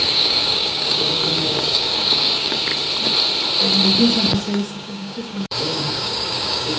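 Masala gravy sizzling and bubbling in a metal pot, a steady hiss. It drops away after a click about four and a half seconds in and resumes shortly after.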